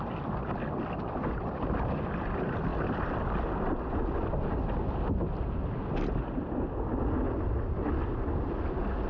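Steady rush of water and wind noise on a surfboard-mounted camera's microphone as the board rides a breaking wave, with whitewater churning alongside.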